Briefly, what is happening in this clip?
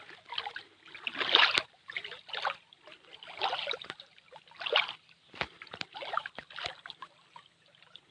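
Pond water splashing and sloshing in irregular bursts as people wade waist-deep and work a fishing net, with a few sharp splashes.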